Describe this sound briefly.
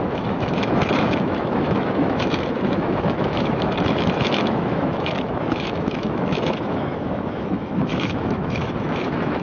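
Wind rushing over the microphone of a camera riding on a moving bicycle, mixed with tyre noise on asphalt and irregular short rattles from the bike.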